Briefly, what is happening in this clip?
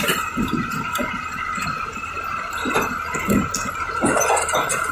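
Empty truck running in a low gear up a rough dirt road, its engine a steady low hum under a steady high whine, with irregular knocks, clinks and rattles as the cab jolts over the ruts.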